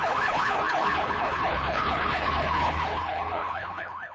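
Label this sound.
siren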